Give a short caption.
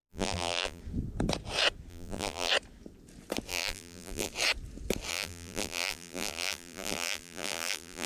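Knife slicing a fresh cucumber into rounds on a cutting board.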